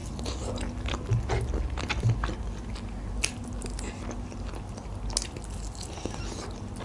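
Mouth sounds of eating a grilled chicken drumstick: biting and chewing meat off the bone, with scattered short clicks. A sharper click comes about halfway through and another about three quarters through.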